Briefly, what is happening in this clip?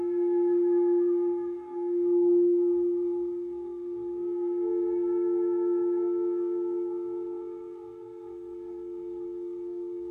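Singing bowls ringing in pure, slowly swelling and fading tones.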